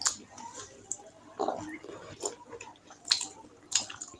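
Close-miked chewing of rice and curry with wet lip smacks: a string of sharp mouth clicks every half-second to second between softer squelchy chewing.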